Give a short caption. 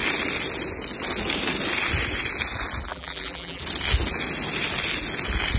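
Shelled corn poured out of a bucket onto dry leaves and pine straw.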